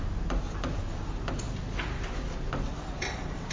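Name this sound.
pen writing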